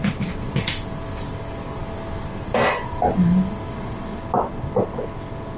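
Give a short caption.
Glass jars and a spoon clinking and being set down on a kitchen counter: a few light clinks.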